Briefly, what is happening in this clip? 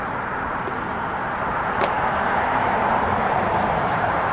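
Road traffic passing.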